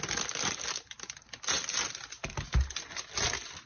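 Crinkling and rustling of paper and packaging as planner covers are handled, in three bursts with a soft low bump about two-thirds of the way through.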